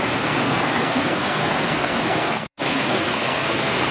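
Small waterfall and stream rushing steadily over boulders into a rock pool, a constant loud rush of water. The sound cuts out for an instant about two and a half seconds in, then resumes.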